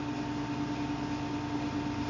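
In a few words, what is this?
room hum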